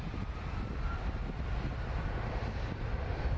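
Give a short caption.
Boeing 757 jet engines at takeoff power on the takeoff roll: a loud, steady rumble that swells to its peak mid-way.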